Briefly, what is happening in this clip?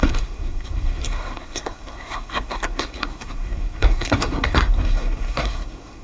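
Hands handling a partly dismantled Lenovo G50-30 laptop's plastic case and screen lid: scattered light clicks, taps and scrapes of plastic.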